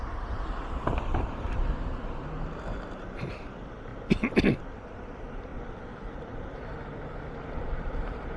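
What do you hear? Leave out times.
Street traffic heard from a moving vehicle: a steady low engine and road rumble.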